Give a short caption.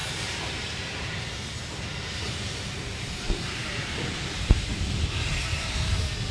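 Steam locomotive C56 160 blowing steam from its open cylinder drain cocks as it starts away.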